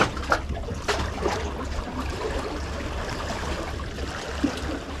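Water lapping and trickling among the rocks of a jetty, with a low steady rumble underneath and a few light clicks in the first second or so.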